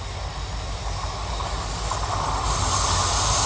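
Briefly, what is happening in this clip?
Two diesel locomotives hauling a passenger train approach, their low engine rumble and the hiss of wheels on rail growing steadily louder.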